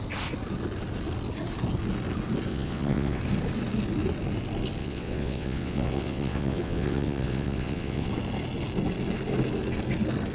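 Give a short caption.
Oxy-fuel gas torch flame hissing steadily while it heats the joint of a thin aluminium tube.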